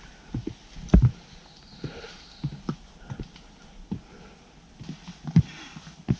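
Footsteps of hiking boots on a wooden boardwalk: short, dull thuds at a steady walking pace, about one or two a second.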